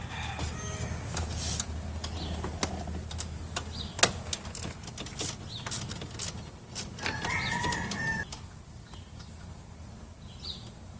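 Micro quarter-inch ratchet with a Torx T20 bit clicking in short, irregular strokes as it backs out the short screws holding an ignition switch under a dashboard. One sharp click about three and a half seconds in is the loudest. Brief squeaky tones come near the start and again about seven seconds in.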